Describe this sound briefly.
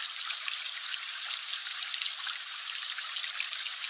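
Steady trickling, splashing water: an even hiss with a fine patter of small splashes in it.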